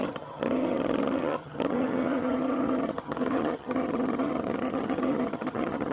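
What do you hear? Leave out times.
Dirt bike engine revving up and down repeatedly as it is ridden along a bumpy dirt track, with short knocks and rattles from the bike over the bumps.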